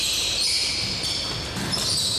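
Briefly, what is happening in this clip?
Basketball game play in a gym: a ball bouncing on the hardwood floor and sneakers squeaking in short, high-pitched bursts, with players' voices in the background. The sound echoes in the large hall.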